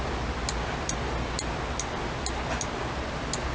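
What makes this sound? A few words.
computer click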